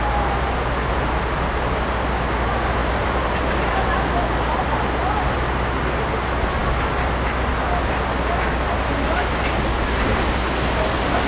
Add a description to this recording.
Tourists, Forest and Wind, Zoom H2n MS+XY